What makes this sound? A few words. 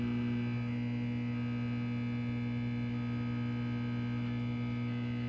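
neon sign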